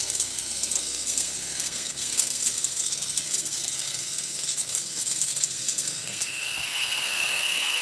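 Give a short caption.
Metalworking in a workshop: a steady hissing noise.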